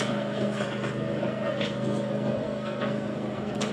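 Zero-turn riding mower's engine running steadily as it tows a lawn roller over rough ground, with a few faint clicks mixed in.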